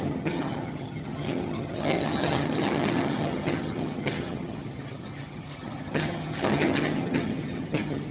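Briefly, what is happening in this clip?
A long freight train of oil tank wagons rolling past close by: a steady rumble with a continual irregular clickety-clack of wheels over rail joints.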